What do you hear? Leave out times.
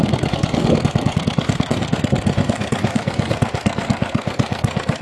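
Johnson Iron Horse 5/8 HP single-cylinder two-stroke engine running with rapid, even firing pulses.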